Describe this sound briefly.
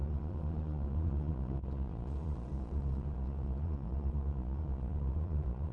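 Car cabin road noise while driving: a steady low rumble of engine and tyres on pavement.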